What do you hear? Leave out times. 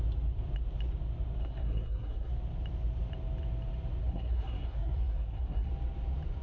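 Car driving at a steady speed: a continuous low rumble of engine and tyre noise, with a faint wavering whine above it.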